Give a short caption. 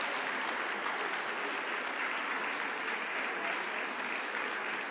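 Audience applauding steadily.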